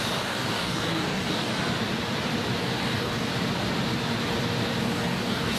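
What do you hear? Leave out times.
Silicone compression-molding press opening, with loud, steady hissing machine noise.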